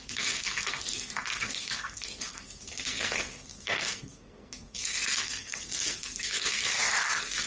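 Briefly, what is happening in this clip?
Dried soap tubes and curls dusted with starch crushed and broken between the fingers: a dense run of crisp crackling and crunching.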